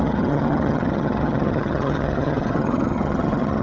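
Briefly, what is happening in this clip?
Walk-behind petrol tiller set up as a sugar-beet row hoe.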